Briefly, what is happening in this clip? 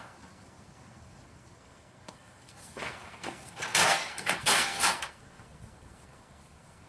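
Wooden crate and boards banging and clattering as they are swung and struck.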